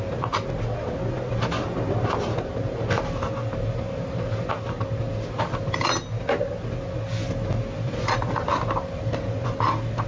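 Kitchen knife cutting bottle gourd on a plastic cutting board: irregular knife knocks against the board, with a brighter clink about halfway through. A steady low hum runs underneath.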